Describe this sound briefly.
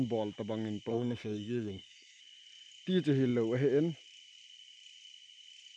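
A steady night chorus of crickets, holding one constant high tone throughout. Over it a man's voice speaks in three stretches.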